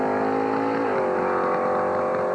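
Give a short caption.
Drag-racing motorcycle engine held on the starting line.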